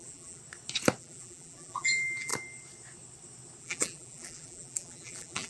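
Slime being kneaded and squeezed by hand in a plastic cup, giving about half a dozen sharp sticky clicks and pops. About one and a half seconds in, a steady high beep-like tone lasts under a second.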